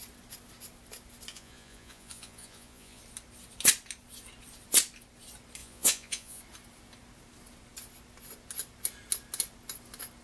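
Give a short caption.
Metal parts of a brass blowtorch pump being handled and fitted together.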